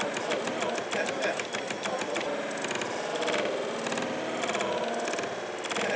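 Small model stationary engine running, its big aluminium flywheel spinning, with a fast, even mechanical clatter whose rhythm changes about two seconds in.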